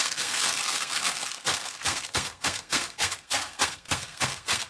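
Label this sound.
crushing cornflakes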